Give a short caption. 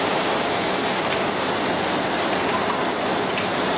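CNC shaping lathe running as it turns a porcelain insulator blank.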